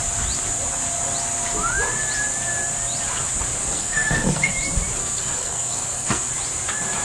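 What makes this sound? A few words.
animal calls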